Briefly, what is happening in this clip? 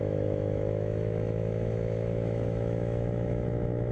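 Motorcycle engine running while riding.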